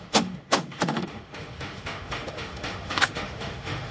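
Sharp metallic clinks and knocks of bolts and a steel bracket being handled and fitted against a steel truck chassis rail: four quick ones in the first second, fainter ones after, and a louder one about three seconds in.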